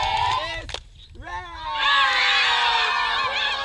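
A group of young children singing together in high voices: a short phrase, a brief pause about a second in, then a long held phrase sung by many voices at once, its pitch sinking slowly.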